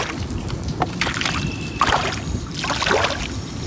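A hooked bluegill thrashing at the water's surface beside the boat: five or six irregular splashes over a steady low rumble.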